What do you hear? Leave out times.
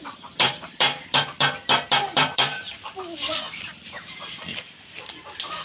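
Helmeted guinea fowl giving their harsh, staccato cackle.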